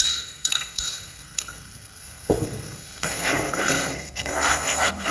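A plastic ladle clinks a few times against a nonstick saucepan, then stirs and scrapes through simmering milk with papaya pieces, the liquid swishing in the pan.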